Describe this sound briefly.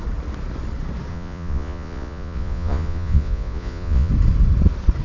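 Wind buffeting the microphone.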